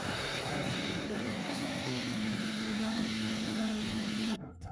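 A loud, steady engine-like drone with a wavering hum under heavy hiss. It cuts off suddenly near the end, and a children's tune starts.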